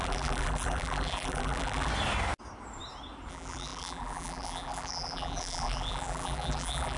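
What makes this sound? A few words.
bird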